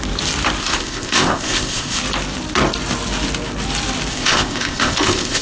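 Bubble wrap and packing tape being cut with a knife: crinkling and crackling, broken by irregular sharp clicks and snaps.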